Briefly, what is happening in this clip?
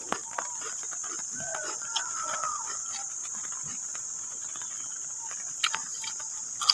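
Steady high-pitched insect buzz.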